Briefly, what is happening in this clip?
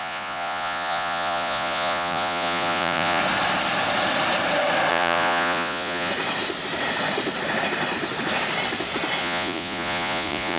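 Freight trains rushing through a railway level crossing.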